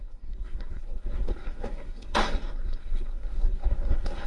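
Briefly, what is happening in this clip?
Wind buffeting the microphone as a steady low rumble, with a few sharp knocks from work on the corrugated metal roof sheeting.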